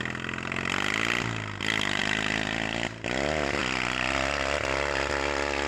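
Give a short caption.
Homemade ATV's engine running with a rapid, clattery firing beat at low revs.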